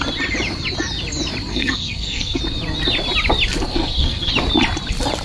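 Chickens clucking and chirping in the background: many short, high, falling calls.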